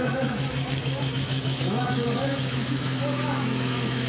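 Red International Harvester pulling tractor's diesel engine under full load as it pulls the sled down the track, running at a steady high pitch while its stack blows black smoke. A faint high whine rises in pitch midway, and the engine note drops slightly near the end.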